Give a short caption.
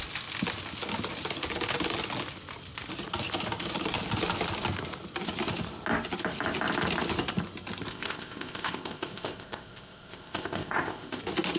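Wire whisk beating runny pancake batter in a stainless steel bowl: rapid clicking and sloshing, broken by a few sharp knocks and by quieter pauses.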